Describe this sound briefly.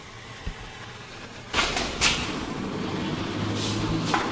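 Cartridge caulking gun being squeezed to lay sealant along a sink edge.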